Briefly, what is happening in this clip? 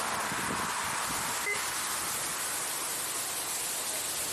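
Steady outdoor background noise picked up by a body-worn camera's microphone.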